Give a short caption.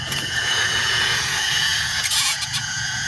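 Model RC hydraulic excavator working: its motor and hydraulic pump run steadily while the bucket scrapes and digs through dry soil, with a few louder scrapes along the way.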